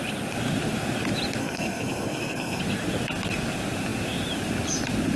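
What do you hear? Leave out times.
Storm ambience.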